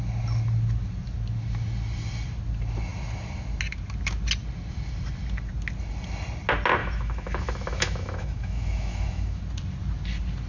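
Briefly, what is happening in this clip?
Light clicks and taps of suppressor parts (metal baffles, rubber wipes and the tube) being handled and fitted together on a workbench.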